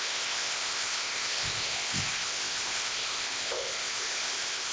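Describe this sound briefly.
Steady rush of water falling down a water-wall fountain into a pool, an even hiss that does not change.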